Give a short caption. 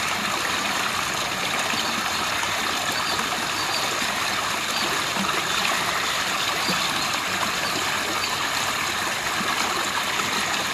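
Rainwater pouring steadily out of a drain opening into a flooded gutter, splashing and gurgling.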